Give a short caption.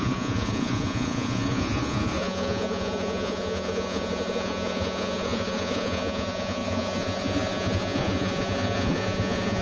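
Small two-stroke engine of a motorized bicycle running steadily under way, with wind hiss.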